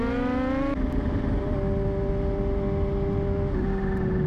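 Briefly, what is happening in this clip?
Kawasaki Z H2's supercharged inline-four motorcycle engine pulling hard under acceleration, its pitch rising.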